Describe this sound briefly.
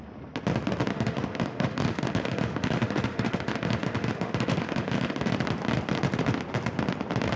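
Fireworks finale barrage: a rapid, nearly continuous volley of shell bursts.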